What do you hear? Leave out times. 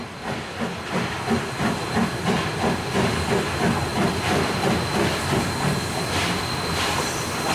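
Wilmington & Western 0-6-0 steam locomotive No. 58 working toward the listener.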